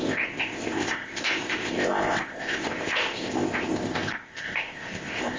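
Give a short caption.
Kitchen knife chopping a green bell pepper into chunks on a plastic chopping board.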